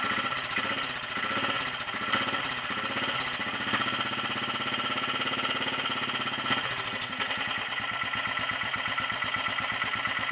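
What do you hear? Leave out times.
Royal Enfield 500 Bullet single-cylinder engine starting from cold on choke for its first run after a high-compression top-end rebuild, catching at once. For its first stretch the revs rise and fall over and over as the throttle is blipped.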